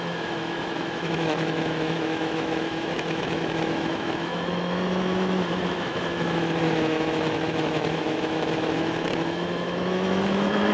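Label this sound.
motorcycle engine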